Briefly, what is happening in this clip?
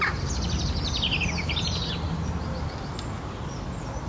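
Small birds chirping and singing.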